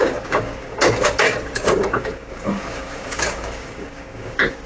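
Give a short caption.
Irregular plastic clicks and knocks from the front cover of a split air-conditioner indoor unit being worked loose from its clips at the top.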